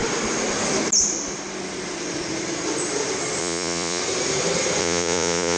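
Go-kart running at speed, heard from the driver's seat: a steady motor and tyre noise whose pitch slowly rises and falls, with a single sharp knock about a second in.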